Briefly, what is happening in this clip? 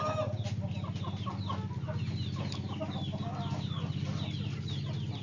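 A flock of Siamese game chickens clucking, with roosters crowing several times, over a steady low hum.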